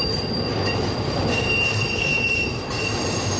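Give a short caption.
BNSF intermodal train's cars rolling through a curve: a steady rumble under high, long-held wheel squeals that fade in and out, the wheel flanges grinding against the rail on the curve.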